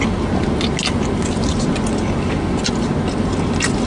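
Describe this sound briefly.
Close-up mukbang eating sounds of a man biting and chewing barbecue pork ribs: scattered wet mouth clicks and smacks.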